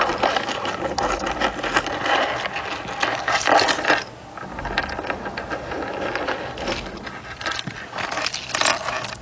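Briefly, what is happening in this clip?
Articulated 3D-printed plastic figure being handled and flexed on a wooden table: irregular clicking and rattling of its jointed plastic segments.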